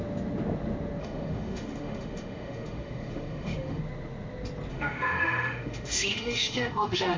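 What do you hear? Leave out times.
A Prague tram heard from the driver's cab while it runs: a steady low rumble of wheels on rail, with an electric motor whine that rises and falls in pitch as it speeds up and slows down.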